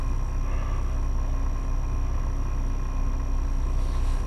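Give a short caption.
Off-road vehicle's engine idling, a steady low rumble.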